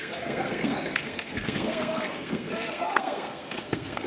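Fencers' footwork tapping and stamping on the piste, with a few sharp clicks, over a steady babble of voices in a busy competition hall.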